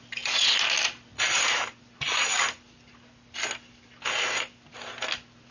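Plastic Lego 2x2 bricks clattering against each other and the tabletop as they are set down and pushed into a pile, in about six short rattles.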